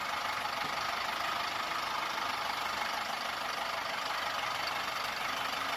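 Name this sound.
tractor engine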